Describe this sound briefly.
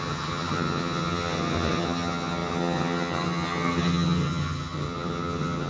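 Motorcycle engine running at a standstill.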